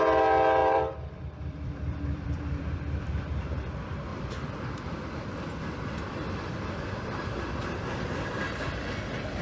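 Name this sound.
freight train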